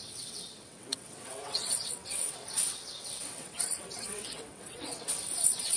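Infant macaque squealing in a rapid string of shrill, high-pitched cries, starting about two seconds in.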